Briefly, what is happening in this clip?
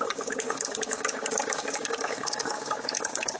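Oxygen gas from a pressurised can bubbling into an inverted water-filled bottle held underwater: collecting gas by water displacement.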